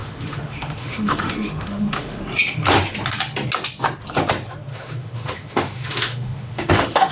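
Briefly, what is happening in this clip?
Irregular clicks, taps and light knocks of a motherboard and its parts being handled and fitted inside a Dell OptiPlex desktop's case, over a faint low hum.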